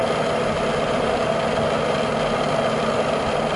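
Milling machine running steadily with its spindle turning an edge finder to locate the edge of a steel block: an even mechanical hum with a few constant whining tones.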